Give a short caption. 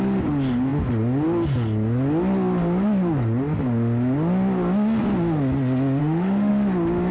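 Can-Am Maverick X3 side-by-side's three-cylinder engine at racing throttle, heard from the car itself.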